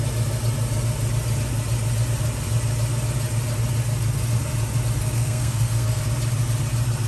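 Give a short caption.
A 1970 Ford Mustang Mach 1's 351 Cleveland V8, converted from a two-barrel to a four-barrel carburettor and freshly tuned up, idling steadily, heard close to the open engine bay.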